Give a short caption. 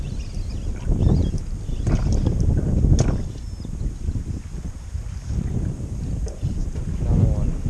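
Wind buffeting the microphone over choppy water, with small waves lapping and knocking irregularly against the hull of a small boat.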